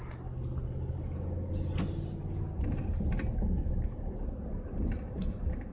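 Car running and rolling at low speed, heard from inside the cabin as a steady low hum of engine and tyres, with a few knocks and clicks from about two and a half seconds in.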